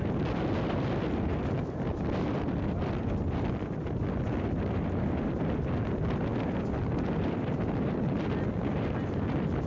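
Steady wind buffeting the camera microphone, a low rumbling rush.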